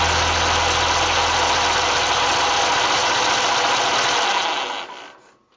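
Massey Ferguson 135 tractor engine running steadily, a low hum under broad mechanical noise, fading out about five seconds in; a few faint clicks follow near the end.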